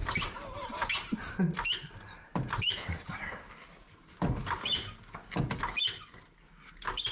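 Trolley jack squeaking in short, sharp, high-pitched chirps at irregular intervals as its long handle is twisted and levered, with the car's exhaust resting on the jack.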